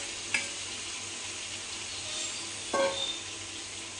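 Pineapple sizzling in hot garlic oil in a pot, a steady hiss. A utensil clinks against the pot three times, loudest and ringing about three seconds in.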